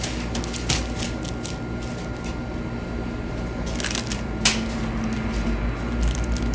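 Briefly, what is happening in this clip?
Metal cookie cutters pressed into soft butter cookie dough and set down with irregular light clicks on a stainless steel worktable, with dough scraps peeled away, over a faint steady hum.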